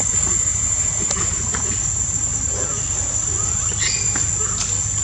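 Insects droning in a steady high-pitched chorus, with a few faint clicks and a short chirp about three and a half seconds in.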